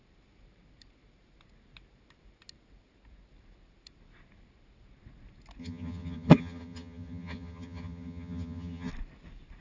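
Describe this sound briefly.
Wooden nest box being set into a chainsawed cavity in a dead tree: scattered wooden thumps.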